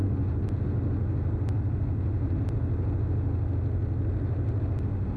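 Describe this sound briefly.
Steady low drone of a Diamond DA42's twin turbodiesel engines and propellers at approach power, heard inside the cockpit.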